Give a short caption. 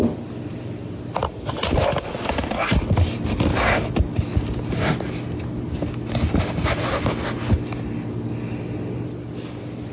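Objects being handled on a counter: a couple of sharp clicks.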